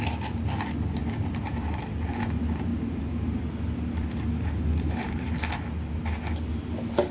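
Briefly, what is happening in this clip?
Plastic toy tea set pieces clicking and clattering as they are handled: toy spoons lifted out of plastic cups and cups and teapot knocked against each other, in many short, separate taps. A steady low hum runs underneath.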